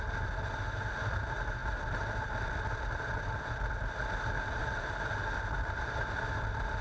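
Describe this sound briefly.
Motorcycle riding at a steady road speed: heavy wind rush buffeting the onboard camera's microphone over a steady engine drone, with no change in pace.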